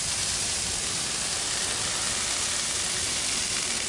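Corn kernels and Brussels sprouts sizzling steadily in oil on a hot flat-top griddle, an even hiss.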